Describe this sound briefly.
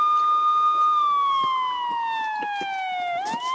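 Emergency-vehicle siren in a slow wail: each cycle rises quickly, holds high.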